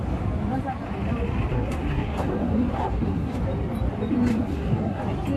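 Ferry boat's engine idling at the jetty with a low, steady rumble, under the chatter of passengers.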